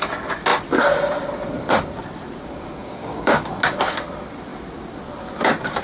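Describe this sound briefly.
Sharp clicks of small plastic model-kit parts being snipped off the sprue and handled on a cutting mat, about half a dozen spread through, some in quick pairs, with soft rustling between.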